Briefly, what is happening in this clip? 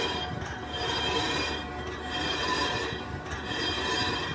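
Shrill metal-on-metal squeal from factory metalworking machinery.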